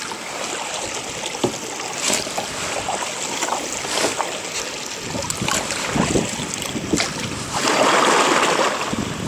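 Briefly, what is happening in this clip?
Kayak paddle strokes.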